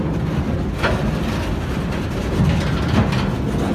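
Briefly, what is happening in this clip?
Freight train wagons and tank cars rolling past, their wheels giving a steady low rumble on the rails.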